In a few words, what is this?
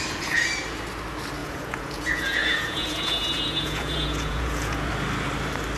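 puppy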